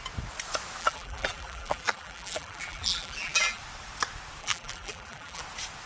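A cleaver chopping cauliflower florets on a wooden log chopping block: sharp knocks in an irregular rhythm, about two or three a second.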